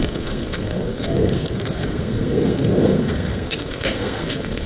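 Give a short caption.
Small knife peeling a raw potato by hand: soft scraping cuts and little clicks as strips of peel come away.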